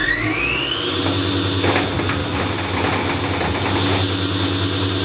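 An electric motor spins up with a rising whine over the first second, then runs at a steady high-pitched whine with a low hum underneath.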